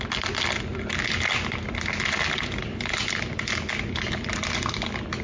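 A food packet crinkling and crackling irregularly as it is handled in the hands.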